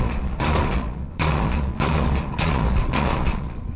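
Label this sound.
hammer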